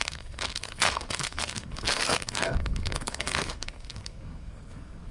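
Foil wrapper of a Yu-Gi-Oh booster pack crinkling as it is pulled open by hand, stopping about four seconds in.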